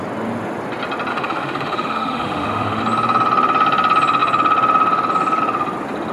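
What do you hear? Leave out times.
Distant urban rumble with a passing S-train.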